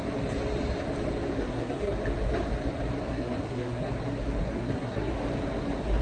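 Steady low hum and hiss of room noise, with a few faint clinks of a fork and knife on a plate.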